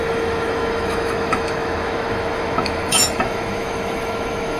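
A few light metallic clinks of kitchen utensils against cookware, the loudest a sharp clink about three seconds in, over a steady background hum.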